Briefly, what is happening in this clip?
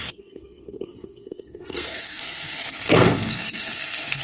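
Omelette of eggs, bitter melon and cheese frying in a nonstick pan: a steady sizzling hiss.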